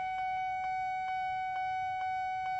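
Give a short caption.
Railway level-crossing warning bell ringing.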